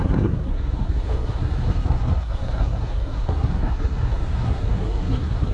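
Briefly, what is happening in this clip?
Wind buffeting a helmet-mounted camera's microphone over a BMW R1200GS boxer twin running on a mountain descent.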